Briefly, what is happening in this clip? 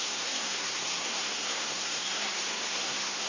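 Steady, even hiss with no separate sounds in it.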